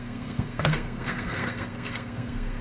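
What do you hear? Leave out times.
Trading cards and a plastic card holder being handled on a table: a few soft clicks and rustles.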